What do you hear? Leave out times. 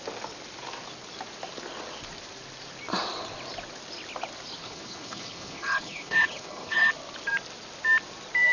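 Touch-tone keypad beeps as a number is dialled on a cordless home phone.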